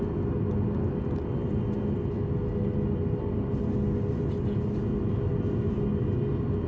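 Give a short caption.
Cabin noise of a Boeing 737 MAX 8 taxiing, heard from a window seat over the wing: its CFM LEAP-1B jet engines run steadily at taxi power as a low rumble, with a faint regular pulse in the hum and a few light clicks.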